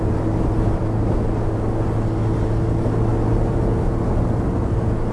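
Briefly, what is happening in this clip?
Suzuki Hayabusa's inline-four engine running at a steady cruise under heavy wind rush, a constant hum that holds its pitch.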